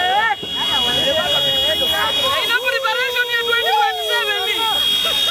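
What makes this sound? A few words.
vehicle horn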